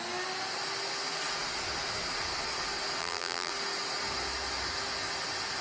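A vacuum cleaner motor switched on, its whine rising quickly as it spins up, then running steadily and loud.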